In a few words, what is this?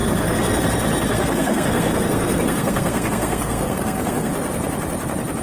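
noise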